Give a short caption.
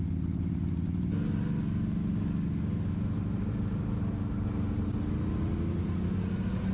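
ATV engine running under way, its pitch rising and falling as the throttle is opened and eased.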